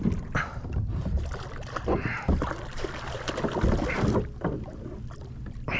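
A bluefish thrashing at the surface beside a kayak as it is drawn in on the line, making irregular splashes of water.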